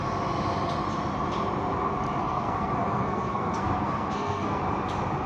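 Delhi Metro Blue Line train running at speed, heard from inside the carriage: a steady rumble with a high whine held at one pitch and a few faint clicks.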